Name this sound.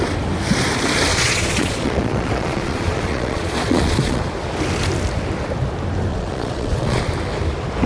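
waves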